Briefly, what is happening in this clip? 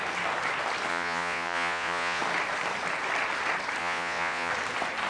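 Audience applauding steadily, a dense even clapping from a full hall.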